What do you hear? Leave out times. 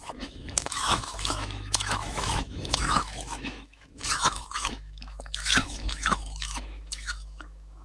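Mouthfuls of freezer frost crunched and chewed, a long run of crisp, irregular crunches with a couple of short pauses.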